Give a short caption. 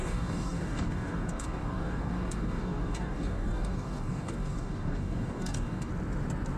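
Road and engine noise inside a moving car's cabin: a steady low rumble with scattered light knocks.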